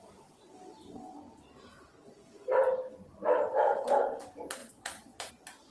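A dog barking a few times, with a short first bark about two and a half seconds in and a quick run of barks just after. Several sharp clicks follow near the end.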